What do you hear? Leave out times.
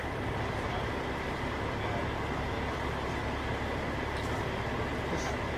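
Heavy tow trucks' diesel engines idling steadily: a low, even hum with a thin steady tone above it.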